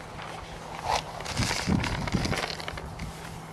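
Footsteps crunching on gravel, a few irregular steps.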